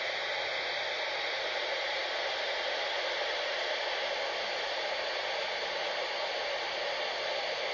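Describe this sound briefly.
Steady FM static hiss from a handheld ham transceiver's speaker, with the squelch open on the 29.6 MHz 10-metre FM channel between transmissions.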